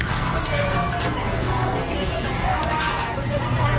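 People talking over a steady low hum of street traffic, with a few short clinks of spoons against plates.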